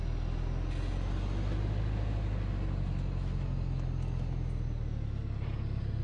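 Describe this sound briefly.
Heavily loaded Thaco Foland diesel truck running under load as it drives along a rutted dirt track: a steady low engine drone with a faint high whine that slowly rises and falls.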